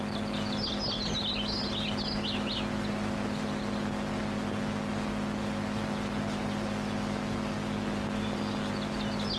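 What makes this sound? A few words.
bird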